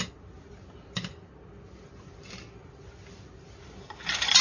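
Chopsticks clicking against a ceramic bowl, a few sharp knocks about a second apart, as a seasoning mixture is scraped out of it into a stainless frying pan of braised seafood. Near the end comes a louder rush of about a second as the mixture slides and scrapes out into the pan.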